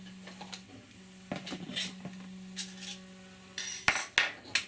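3D-printed plastic spool-holder stand parts being picked up and handled on a workbench: scattered light knocks and clicks, with a cluster of sharper clicks near the end, over a steady low hum.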